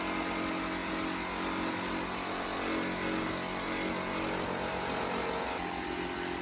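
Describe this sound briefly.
Jigsaw cutting through the sheet-steel roof of a Mazda B2200 pickup cab, the motor and blade running steadily as it saws along the line.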